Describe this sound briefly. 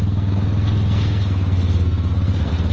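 Side-by-side UTV engine running steadily while it tows a small trailer loaded with barn wood.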